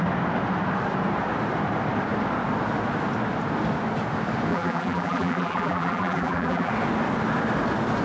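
Steady hum of car traffic crossing a highway bridge, with no breaks.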